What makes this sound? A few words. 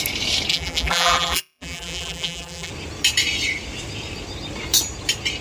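peanuts on metal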